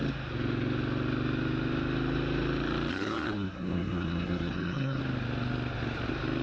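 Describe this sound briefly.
Triumph Street Scrambler's 900 cc parallel-twin running through an aftermarket exhaust, revving up and down as the bike accelerates and shifts gears, with the pitch climbing and dropping several times.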